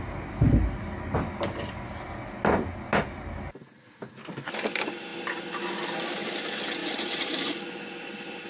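A few sharp knocks and clicks of hard objects handled on a workbench, then liquid poured from a plastic jug into a plastic bucket: a steady splashing hiss for about two seconds that stops near the end.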